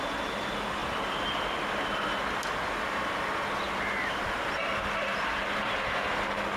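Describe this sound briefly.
A passenger train running away into the distance: a steady, even rumble with a faint constant hum underneath.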